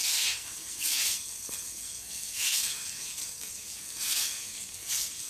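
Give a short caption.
Short hand broom sweeping a wet concrete floor.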